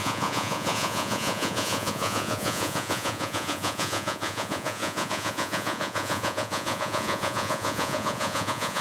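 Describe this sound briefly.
Loaded coal hopper wagons of a steam-hauled freight train rolling past close by, wheels and bogies clattering over the rail joints in a fast, continuous rhythm.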